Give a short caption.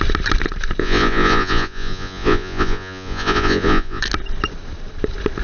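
Mountain bike descending a dirt trail at speed.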